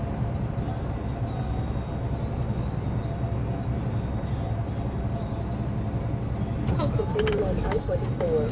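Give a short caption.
Steady low road and engine noise inside a semi-truck cab.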